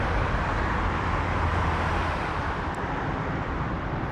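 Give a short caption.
Airbus A320 jet engines running at taxi power as the airliner rolls past.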